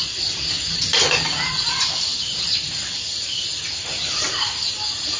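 Crickets chirping steadily in a high, even drone, with a single sharp click about a second in.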